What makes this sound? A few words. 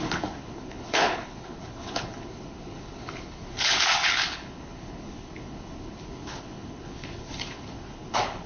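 impact driver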